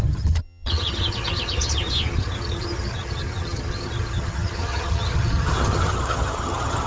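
Summer countryside ambience with insects buzzing. A low wind rumble on the microphone cuts off sharply in the first second, and a quick run of short high chirps follows about a second in.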